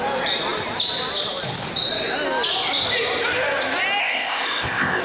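A basketball bouncing on a hardwood gym floor, with sneakers squeaking in short high chirps, busiest from about two and a half to four and a half seconds in, over spectators talking and calling out.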